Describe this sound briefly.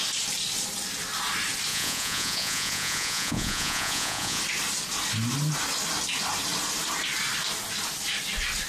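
A handheld shower head spraying water onto a wet dog's coat.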